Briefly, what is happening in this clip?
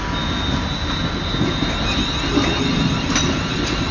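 Class 37 diesel locomotive's English Electric V12 engine rumbling steadily as it creeps in at low speed.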